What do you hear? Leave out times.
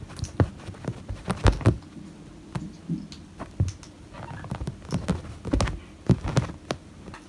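A kitten playing with a string wand toy: irregular soft thumps, taps and scratches as it pounces and scrabbles on a fabric couch and against a cardboard box.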